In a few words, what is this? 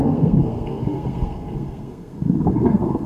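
scuba bubbles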